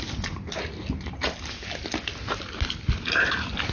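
A dog biting and chewing a raw cow tongue, with irregular clicks of its teeth and jaws. The loudest click comes nearly three seconds in, followed by a dull knock.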